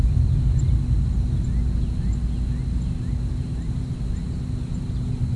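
Ambience on a bass boat on a lake: a steady low rumble with a faint constant hum under it, and faint short high chirps scattered throughout.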